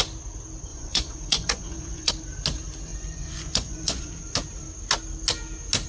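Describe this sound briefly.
Bamboo slats clicking and knocking sharply as they are worked by hand into a bamboo lattice panel.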